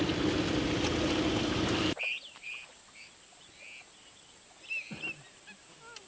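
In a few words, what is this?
boat motor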